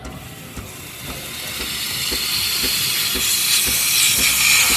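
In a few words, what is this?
steam wand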